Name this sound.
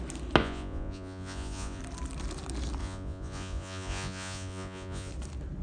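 plastic wrapping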